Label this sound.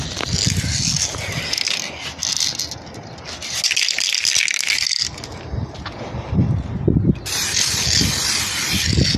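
spray can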